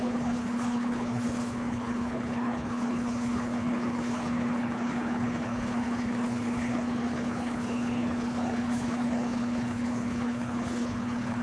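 Steady machine hum: one constant low tone over an even hiss of room noise, unchanging throughout.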